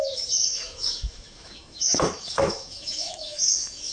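Small birds chirping repeatedly, with two sharp knocks a moment apart about two seconds in.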